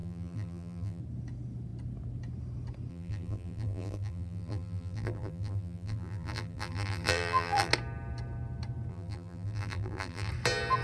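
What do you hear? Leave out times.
Vintage German cuckoo clock ticking steadily over a low hum.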